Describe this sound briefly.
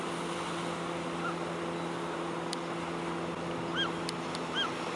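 Ocean surf washing against rocky cliffs, with wind on the microphone.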